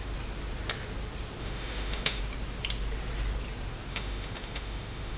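Scattered faint clicks and ticks, about seven of them, as a memory chip's legs are pushed into place on a circuit board by hand, over a faint low hum.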